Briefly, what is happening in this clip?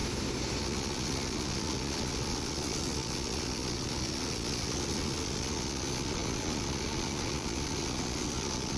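Engine of a sand-pumping rig running steadily at constant speed, a continuous drone with the hiss of high-pressure water jets blasting into wet sand.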